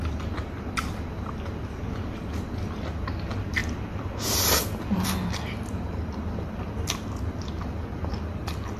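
Close mouth sounds of a person eating fried noodles: wet chewing and small smacking clicks, with one louder slurp about four and a half seconds in as noodles are drawn into the mouth. A steady low hum sits underneath.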